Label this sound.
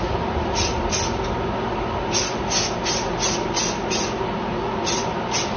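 air blow gun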